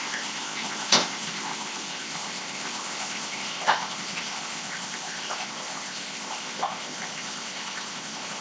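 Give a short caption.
Catfish frying in oil under a glass lid in a skillet: a steady sizzle, with a few brief sharp clicks now and then.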